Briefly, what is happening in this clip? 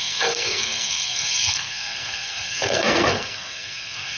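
Semolina pakoras deep-frying in hot oil in a metal kadai, a steady sizzle.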